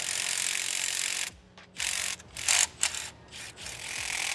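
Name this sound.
power tool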